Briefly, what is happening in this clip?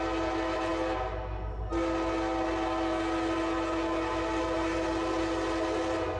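A diesel freight locomotive's air horn sounds a chord of several notes in the grade-crossing pattern of two long blasts, one short and one long, with the engine rumbling between blasts. The last blast turns choppy as the locomotive passes close by.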